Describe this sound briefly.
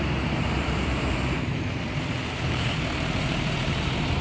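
Diesel engine of a large intercity coach running close by as the bus moves off, a steady low engine noise with a hiss over it.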